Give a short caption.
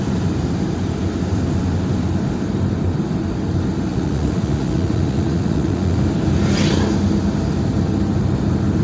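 Steady engine and road noise from the moving vehicle that carries the camera. Other vehicles passing rise and fade as brief swooshes several times.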